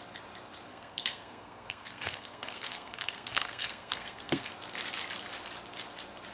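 Crinkling of a clear plastic wrapper and light clicks of small plastic toy pieces being handled, irregular and getting busier about two seconds in.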